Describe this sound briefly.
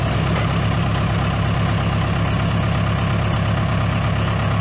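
Case 580 Super K backhoe's four-cylinder diesel engine running steadily at idle.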